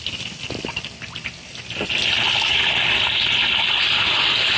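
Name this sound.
water hose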